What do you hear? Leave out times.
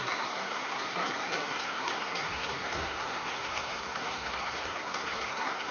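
An audience applauding.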